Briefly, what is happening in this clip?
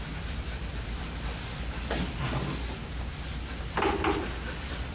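Furminator deshedding tool being stroked through a shepherd mix's freshly shaved coat, with a steady low hum underneath.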